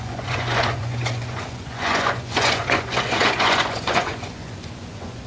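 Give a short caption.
Gravel crunching and scraping in irregular bursts as a toy front loader's bucket digs and pushes through loose driveway gravel.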